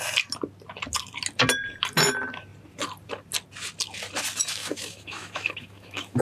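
Close-miked chewing of balut, a boiled fertilised duck egg: many short wet mouth clicks, with a louder stretch near the end.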